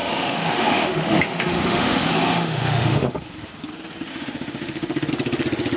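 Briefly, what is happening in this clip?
Suzuki 250TR's single-cylinder engine through a Bison vintage-style muffler.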